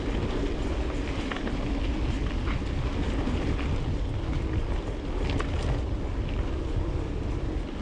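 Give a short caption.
Mountain bike ridden over a rough woodland trail: tyres rolling on dirt and rock, with frequent rattling clacks from the bike and a steady rumble of wind on the microphone.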